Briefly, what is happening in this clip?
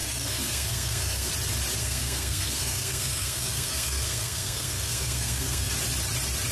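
Onion and spice masala frying in mustard oil in a pan, a steady sizzle with a spatula stirring through it, at the stage where the raw ginger-garlic paste is being cooked out.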